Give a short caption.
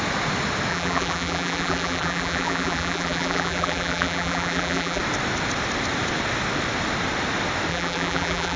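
Steady rushing of a full mountain creek tumbling over boulders in white-water rapids.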